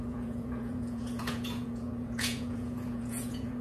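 Eating sounds at a dinner table: a few short, sharp clicks and cracks from food and dishes being handled, over a steady hum.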